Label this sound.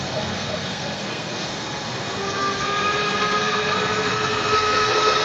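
RC boat motor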